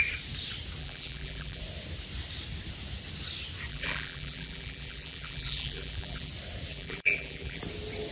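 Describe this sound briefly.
Forest night-insect chorus: a steady, high-pitched, pulsing drone.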